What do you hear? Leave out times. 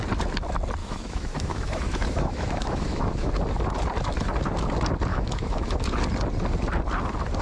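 Wind buffeting the microphone of a mountain bike descending a steep, loose dirt trail, with tyres rolling over dirt and brash and the bike rattling and clattering over bumps.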